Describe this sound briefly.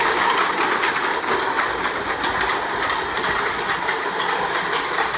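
Hundreds of stacked clear plastic cups clattering continuously as the cup walls topple and spill onto each other.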